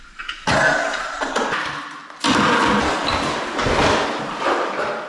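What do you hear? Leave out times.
Hand-crank ice auger being assembled and gear handled: a busy run of rustling, clicks and knocks of metal parts.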